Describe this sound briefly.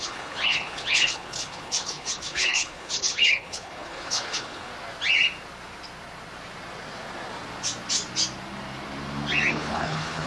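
Caged parakeets chirping.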